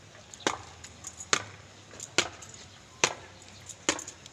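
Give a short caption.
Boots stamping on pavement in unison, a troop marching in step.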